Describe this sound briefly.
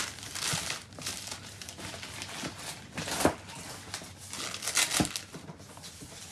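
Clear plastic wrapping crinkling and crackling in irregular bursts as it is cut, pulled off a cardboard box and bunched up by hand.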